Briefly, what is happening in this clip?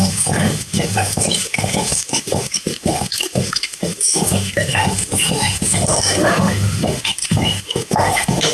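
Squid rings cooking in oil and spices in a steel pan, stirred with a wooden spoon: wet bubbling and spoon scraping with small irregular clicks.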